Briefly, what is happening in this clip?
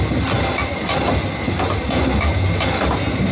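Narrow-gauge steam locomotive working along the line: regular exhaust chuffs over a steady hiss of steam.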